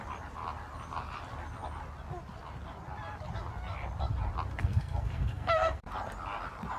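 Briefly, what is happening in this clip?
A large flock of water birds calling without pause: a dense chatter of goose-like honking calls.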